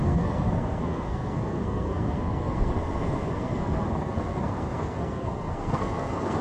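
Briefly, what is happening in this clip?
Ocean surf and wind on the microphone.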